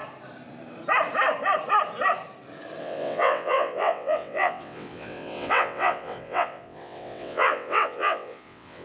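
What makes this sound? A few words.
puppy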